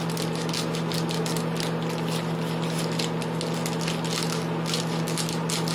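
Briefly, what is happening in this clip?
Scissors snipping through Reflectix foil bubble insulation, the foil and plastic bubbles crinkling and crackling in many small clicks, over a steady low hum.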